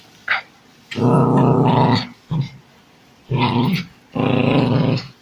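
A dog growling while it bites and tugs at a sock held out by hand: about four growls, the longest lasting about a second, with short pauses between them.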